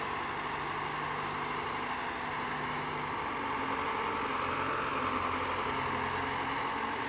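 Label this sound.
travel lift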